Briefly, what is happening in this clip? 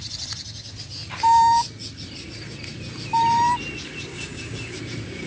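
Baby long-tailed macaques calling.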